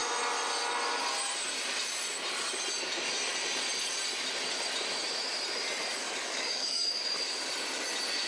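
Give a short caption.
Freight locomotive horn sounding a chord.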